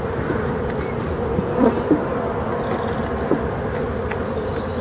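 Honeybees buzzing steadily around an open hive super, with one sharp knock about one and a half seconds in and a couple of lighter taps as wooden frames are handled.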